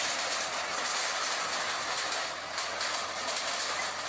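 Backhoe loader's diesel engine running under load, with a continuous clatter and crunching of wooden planks and sheet metal as the bucket pushes over a shed.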